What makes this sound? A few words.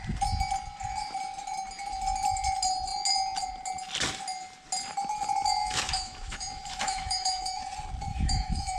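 sheep bell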